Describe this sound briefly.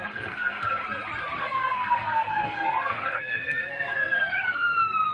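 Ambulance sirens wailing as the ambulances pass close by, more than one siren overlapping.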